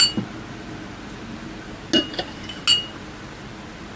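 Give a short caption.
A spoon clinking lightly against glassware, a dozen or so separate clinks spread irregularly, several with a short glassy ring, as borax water is spooned into the slime mixture.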